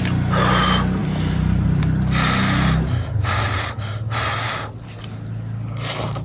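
A person eating: about five short, noisy breaths while chewing mouthfuls of food, over a low steady hum that fades out about halfway through.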